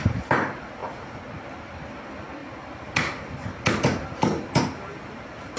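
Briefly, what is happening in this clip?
Meat cleaver chopping through beef rib bones on a wooden stump chopping block.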